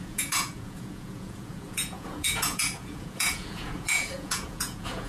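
Spoon clinking against a glass holding the spherification bath: about a dozen light, irregular clinks.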